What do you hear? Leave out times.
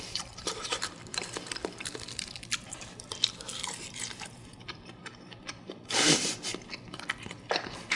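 A person chewing a mouthful of steamed egg and seasoned laver, with many small wet mouth clicks.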